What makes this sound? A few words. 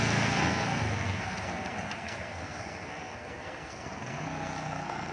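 motorcycle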